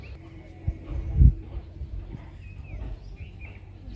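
Outdoor rural ambience: one long held animal call, scattered bird chirps, and a few low thumps, the loudest about one and a half seconds in.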